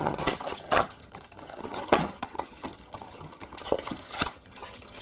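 Toy packaging crinkling and rustling as it is handled and opened by hand, with a few sharp crackles at irregular intervals.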